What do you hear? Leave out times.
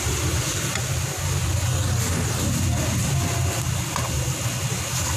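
Ground pork with onions and carrots frying in a metal pan, with a steady sizzle.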